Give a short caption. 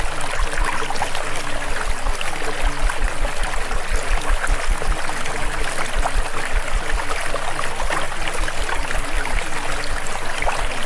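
Steady rushing, stream-like water noise over a low hum that pulses rapidly and evenly.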